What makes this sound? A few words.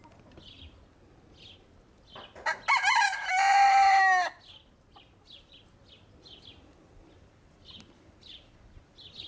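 rooster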